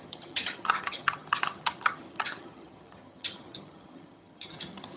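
Clicks from a computer keyboard and mouse while a 3D model is being worked on, in quick irregular runs: a rapid string of clicks in the first half, a pause, then a few more near the end.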